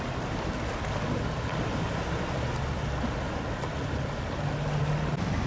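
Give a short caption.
Steady rush of fast-flowing water in an irrigation canal.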